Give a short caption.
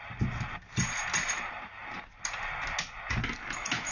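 Irregular metallic clinks and light knocks of cable leads and their metal connectors being handled and plugged in, a few with a brief high jingling ring.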